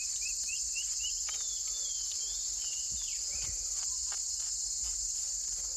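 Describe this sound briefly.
Steady high-pitched chorus of tropical forest insects, with a few short rising chirps and scattered light clicks over it.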